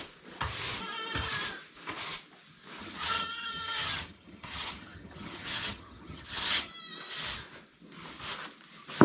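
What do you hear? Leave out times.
Young goat kids bleating several times, high and wavering. Between the bleats comes a steady run of rough rustling strokes.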